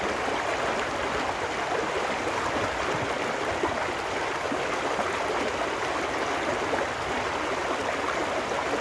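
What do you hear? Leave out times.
Trout stream running fast over rocks, a steady rush and splash of water breaking in small white-water riffles.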